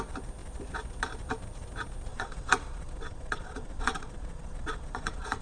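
Metal wrench clicking and ticking on a brass air fitting as it is tightened into an air compressor port: a string of light, irregular ticks, about three a second, over a steady low hum.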